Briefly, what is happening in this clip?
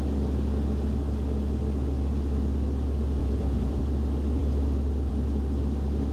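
Steady low drone of a Dash 8-Q300's Pratt & Whitney Canada PW123 turboprop engines and propellers in flight, heard inside the passenger cabin.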